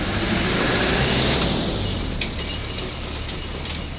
Section, Heping East Road, Taipei City - Walking on the road
Traffic Sound, Walking on the road